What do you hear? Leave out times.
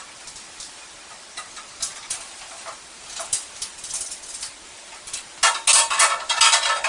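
Clanks, knocks and light clicks of sheet-steel blast cabinet panels and parts being handled and fitted together.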